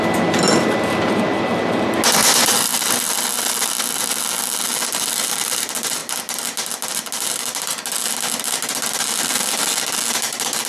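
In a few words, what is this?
welder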